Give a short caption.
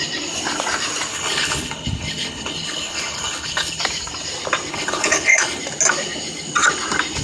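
Crickets chirring steadily at night.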